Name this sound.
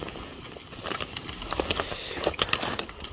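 twigs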